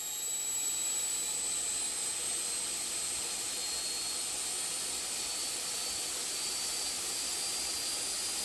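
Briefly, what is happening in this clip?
A 70 mm electric ducted fan in a 3D-printed turboshaft housing whines at high power, driving a printed power turbine with a propeller as its load. Its pitch climbs slowly and steadily as it is run up towards full power.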